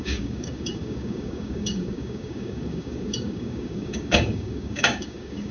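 Ceiling fan with a fluorescent light kit running, giving a steady low hum. Irregular sharp ticks sound over it, about nine in all, the loudest about four and four and a half seconds in.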